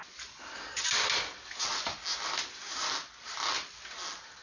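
A series of knocks and clacks, the loudest about a second in: someone moving about and climbing onto a parked motorcycle.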